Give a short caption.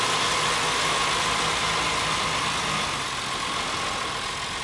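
Massey Ferguson 3000-series tractor diesel engines running steadily close by, with a steady high whine over the engine note.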